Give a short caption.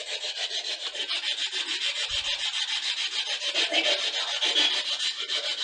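A steady, rapidly pulsing scratchy hiss, like rasping static, with a few brief louder scrapes or knocks on top of it.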